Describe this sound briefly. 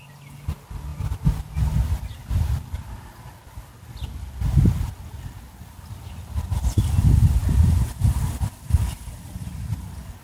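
Wind buffeting the microphone outdoors.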